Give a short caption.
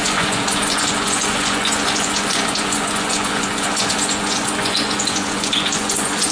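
Eggplant slices coated in flour and egg frying in oil in a pan: a steady sizzle with many small crackles.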